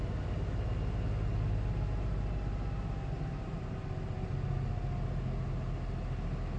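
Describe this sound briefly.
LS XR4145C tractor's turbocharged diesel engine being throttled down from near full speed, about 2,700 rpm, toward 1,500 rpm. Its pitch falls slowly and steadily. This is the hot engine being eased down in stages just after a completed diesel particulate filter regeneration cycle.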